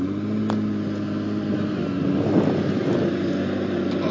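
Truck-mounted borewell drilling rig's diesel engine revving up at the start and then running steadily as the rig drives.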